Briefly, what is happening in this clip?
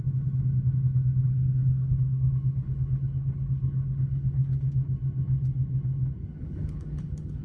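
Jet airliner cabin noise during the landing roll: a loud, steady low rumble of the engines and wheels on the runway.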